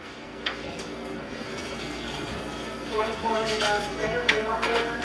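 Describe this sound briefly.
Three sharp plastic clicks in quick succession as a lid is pressed and snapped onto a plastic blender jar.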